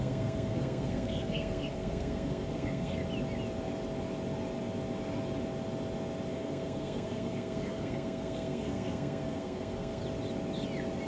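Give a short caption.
A steady mechanical hum with a low rumble runs throughout.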